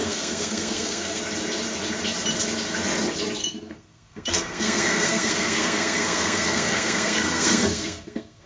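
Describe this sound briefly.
Water rushing into a Fisher & Paykel Aquasmart washing machine as its water valves are switched on one at a time from the service-menu component test.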